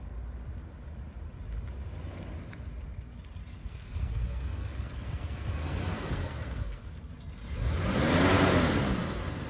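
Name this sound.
car engine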